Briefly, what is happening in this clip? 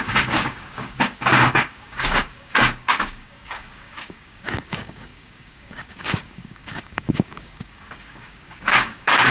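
Handling noises: a string of short, irregular knocks, thuds and rustles as things are moved about and set down.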